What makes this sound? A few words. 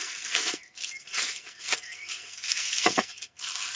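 aluminium foil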